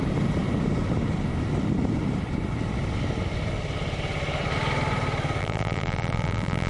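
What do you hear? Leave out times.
Motorcycle engine running at a steady cruise, mixed with wind rushing over the helmet-mounted microphone.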